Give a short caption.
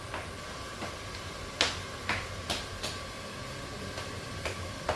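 Percussive massage: hands slapping and chopping on a clothed back.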